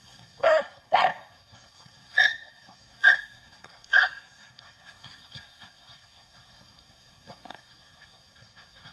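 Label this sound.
dog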